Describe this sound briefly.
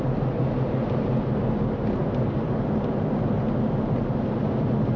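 A vehicle driving at a steady speed: a continuous engine drone and road noise with no change in pitch.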